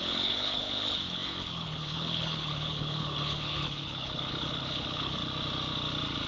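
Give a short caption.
Off-road motorcycle engine running under load on a trail, its pitch rising and falling again and again as the throttle is opened and closed. It is heard up close, from the rider's helmet.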